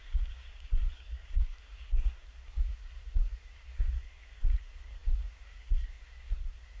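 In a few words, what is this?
footsteps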